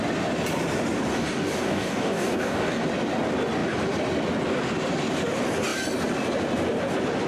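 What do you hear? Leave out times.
Freight train's covered hopper cars rolling past close by: a steady rumble of steel wheels on rail with a rhythmic clickety-clack.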